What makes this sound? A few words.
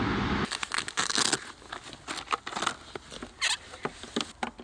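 handling noise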